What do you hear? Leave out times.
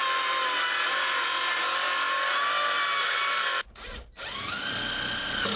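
Circular saw running steadily through a sheet of cement board.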